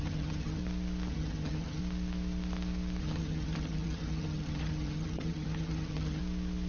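Steady low electrical hum with faint crackles and one sharp click about five seconds in, the background noise of a silent film transfer.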